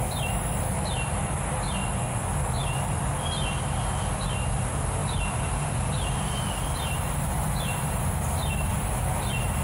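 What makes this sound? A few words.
animal call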